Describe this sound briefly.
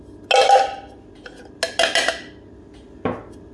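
A handful of sharp clinks and taps from the Wacaco Pipamoka's coffee scoop and basket being handled as coarse ground coffee is spooned into the basket.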